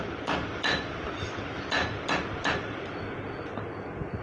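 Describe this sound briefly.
Large knife chopping raw green mangoes on a round wooden log block: about ten sharp chops in three quick groups, with short pauses between.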